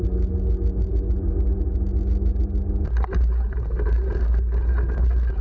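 Zaxboard Avatar electric scooter ridden along a wet path: heavy wind rumble on the microphone with a steady hum. About three seconds in this changes to rougher tyre noise and splashing as it runs through a puddle.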